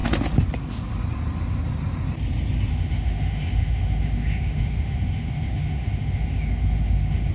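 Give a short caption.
Wind rumbling on the microphone by open water.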